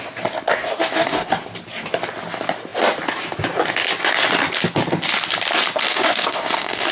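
Small cardboard blind box being opened by hand with scattered clicks and rustles, then the figure's silver foil wrapper crinkling as it is handled, the crinkling growing busy about halfway through.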